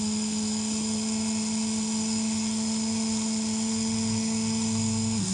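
Small brushed DC gear motor running steadily under power from an L298N motor driver module, with an even, constant-pitch hum from the motor and gearbox.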